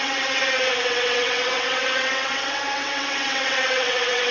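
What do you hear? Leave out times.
Electric DC motor of a US Tower MA40 telescoping tower running at full speed on about 18 volts, extending the tower.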